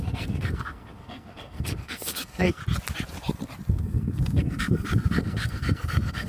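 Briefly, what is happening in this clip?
Dog panting rapidly and steadily through its open mouth.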